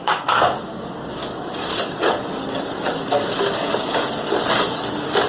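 Plastic items and packaging being handled: crinkly rustling with a few sharp clicks and knocks.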